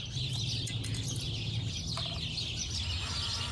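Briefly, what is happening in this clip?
Cordless drill/driver with a hex bit running in short bursts of varying length, driving screws, with clicks and rattles of metal parts being fitted between bursts.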